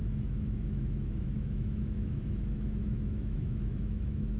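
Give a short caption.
Cabin noise of a Boeing 737-900ER on final approach, heard at the window seat: a steady low rumble of its CFM56-7B turbofan engines and the airflow, with a constant drone tone.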